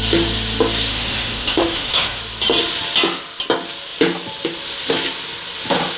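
A long slotted steel spoon scraping and clinking against the sides of an aluminium pot, about two strokes a second, as diced vegetables are stirred and sautéed in hot oil. The oil sizzles steadily underneath the strokes.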